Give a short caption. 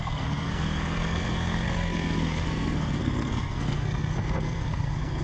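Off-road motorcycle engines revving up and down, their pitch rising and falling over and over.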